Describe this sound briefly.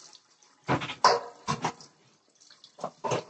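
Irregular knocks and clatter from handling a drum and its fittings.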